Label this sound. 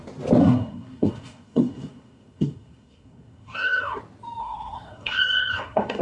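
kitten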